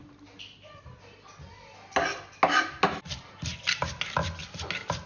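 Wooden pestle pounding shredded kohlrabi for som tam in a clay mortar. The first two seconds hold only light scraping and clicks. After that comes a run of sharp knocks, a few per second, some with a short ringing clink from the spoon against the mortar.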